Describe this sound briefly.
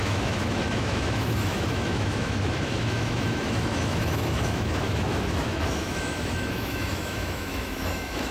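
Freight cars rolling past with their wheels clacking over the rail joints.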